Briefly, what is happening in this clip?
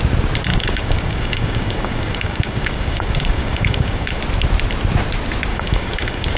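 Underwater crackle of many irregular sharp clicks over a steady low rumble, picked up with the microphone underwater.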